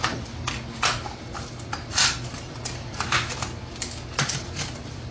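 Irregular light clicks and taps of unplugged fuel-injector connectors and the engine wiring harness being handled and pushed under the harness, with one sharper click a little over one and a half seconds in.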